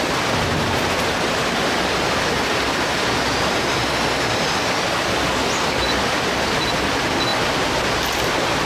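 Steady, even rushing hiss of outdoor forest ambience, with three faint short high bird peeps a little past halfway.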